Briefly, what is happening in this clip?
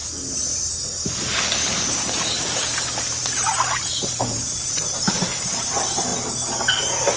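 Night-time tropical rainforest insect chorus: a steady high-pitched buzz and trilling of crickets and other insects, with scattered soft clicks and knocks.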